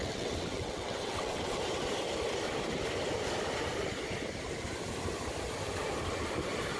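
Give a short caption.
Small sea waves breaking at the shoreline and washing up over sand.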